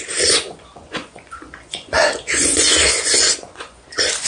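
Close-up eating sounds of a mouthful of noodles being slurped and chewed. There is a short noisy slurp about half a second in and a longer one from about two to three and a half seconds.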